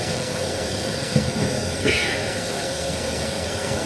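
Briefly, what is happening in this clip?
Steady background hiss of the recording's room tone.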